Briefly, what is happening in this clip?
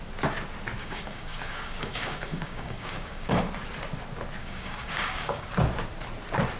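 Books and papers being handled on a desk: paper rustling and soft knocks as books are picked up and set down.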